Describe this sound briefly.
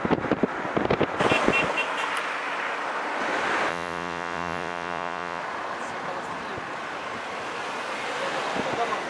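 Road and wind noise of a moving car heard from inside.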